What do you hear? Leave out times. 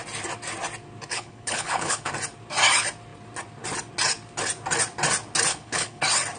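Wire balloon whisk stirring flour into thick banana batter in a glazed ceramic bowl.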